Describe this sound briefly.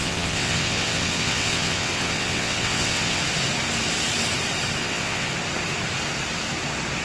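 Heavy rain pouring steadily onto a wet street.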